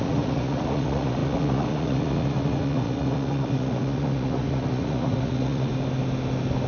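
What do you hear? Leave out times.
Motorcycle engine running at steady revs under a constant rush of wind and road noise on a wet road.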